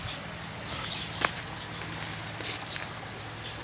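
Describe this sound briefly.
Small birds chirping: short, scattered high calls over a steady low hum.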